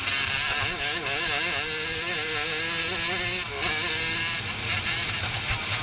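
Racing kart engine running hard, heard close up from a camera mounted on the kart as it laps. The engine note wavers up and down and dips briefly about three and a half seconds in, then picks back up.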